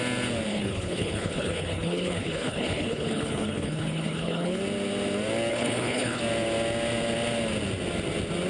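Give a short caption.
Snowmobile engine running along the trail, its pitch rising and falling as the throttle is eased and opened again.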